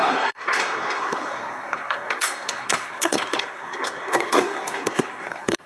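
A short stretch of louder hiss that cuts off about half a second in, then a faint hiss with a scatter of irregular sharp clicks, a few of them louder than the rest.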